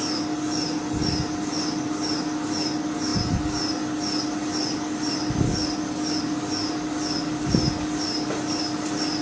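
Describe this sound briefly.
A materials testing machine loading a panel in four-point bending, running with a steady hum.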